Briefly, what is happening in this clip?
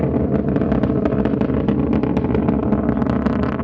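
Atlas V rocket's RD-180 first-stage engine heard from the ground as it climbs away: a loud, steady rumble with a slowly wavering texture.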